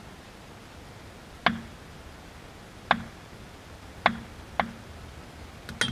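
Wooden cricket bat tapped on a hard court surface: four sharp taps spread over about three seconds, then a louder double knock near the end.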